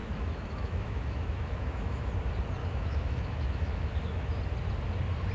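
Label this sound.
train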